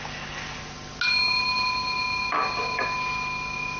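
A metal bell struck once about a second in, ringing on with a clear, sustained high tone. Two short duller knocks follow about two and a half and three seconds in, while the ring carries on. A steady low hum sits underneath.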